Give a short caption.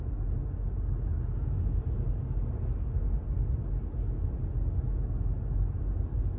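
BMW 760 being driven hard while warm, a test for its coughing fault: steady engine and road rumble with no clear change in pitch.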